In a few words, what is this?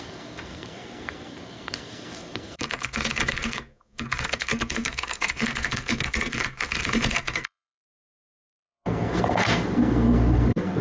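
keyboard typing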